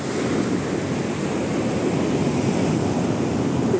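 Strong Pacific Ocean surf breaking on the shore: a steady rushing wash of waves that swells slightly in the first second.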